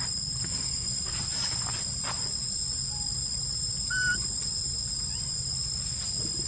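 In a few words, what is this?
insects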